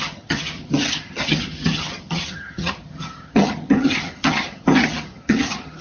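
Metal spoon scraping and stirring against a ceramic plate in quick repeated strokes, about three a second, mixing flour and salt with a little water into a dough.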